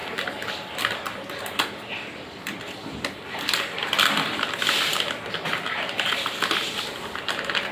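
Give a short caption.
Irregular plastic clicks, taps and rustling as a 24-volt switching power supply and its cable are handled and untangled by hand.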